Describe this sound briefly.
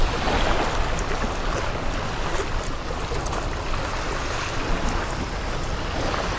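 Small waves washing against the jetty rocks, with wind rumbling on the microphone. The wash swells a few times.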